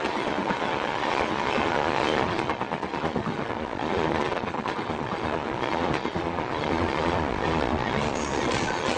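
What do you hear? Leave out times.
Express train hauled by a WAP 7 electric locomotive passing close at speed: loud rushing noise with wheels clattering over the rail joints.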